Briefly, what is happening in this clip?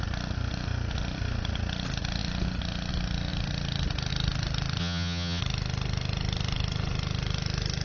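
Gas-engine snowblower running steadily under load while clearing deep snow, with a low chugging engine note and a hiss of thrown snow.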